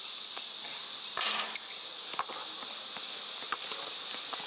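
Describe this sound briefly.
A steady, high insect chorus, with short sharp squeaks and knocks scattered through it from sneakers and a basketball on the court.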